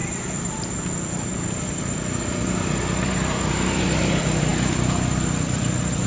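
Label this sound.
insects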